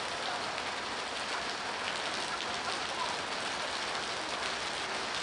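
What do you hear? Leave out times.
Steady rain falling and spattering on surfaces: an even hiss dotted with many small, sharp drop ticks.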